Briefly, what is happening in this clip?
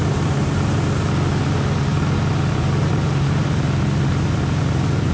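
Two-stroke stand-up jet ski running at speed on the river, a steady engine note under the rush of spray and wind.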